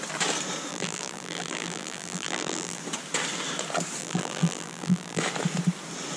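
A hiker's footsteps on a packed, icy snow trail, about three steps every two seconds, some landing harder than others.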